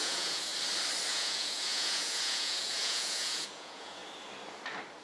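Compressed-air paint spray gun hissing steadily as it sprays, cutting off suddenly a little before three and a half seconds in when the trigger is released. A faint click follows about a second later.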